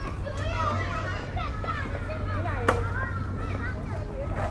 Nangang Park, Taipei - Kindergarten field trip
Kindergarten field trip, Rode NT4+Zoom H4n
6 March 2012, ~14:00